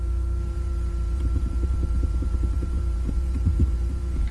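Steady low electrical hum with a faint higher whine from the recording chain, with soft irregular low knocks through the second half.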